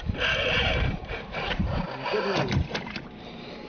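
Penn Spinfisher spinning reel cranked under the load of a hooked shark, its gears giving a steady whir for about the first two seconds. A few clicks and knocks of handling follow.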